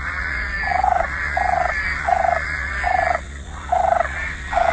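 Frog chorus at night: many overlapping calls throughout. From about a second in, one louder, lower, pulsing call repeats six times, evenly spaced. These are males' mating calls.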